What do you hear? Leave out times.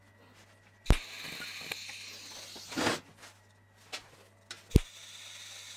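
TIG welding arc with a steady low hum and faint hiss, broken by a few sharp clicks.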